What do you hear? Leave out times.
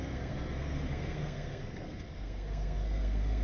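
Heavy truck heard from inside the cab: continuous low engine and road rumble that swells and eases as the truck slows through a toll booth and pulls away again.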